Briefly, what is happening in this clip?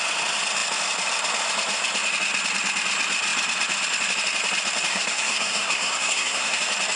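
Harbor Freight vibratory tumbler, converted to carry a 5-gallon bucket with a shell-sorting plate, running steadily with a continuous buzz while a load of brass pistol cases rattles across the slotted plate as it sorts them.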